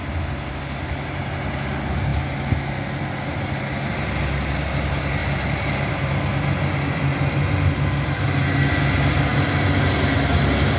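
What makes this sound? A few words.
tractor engine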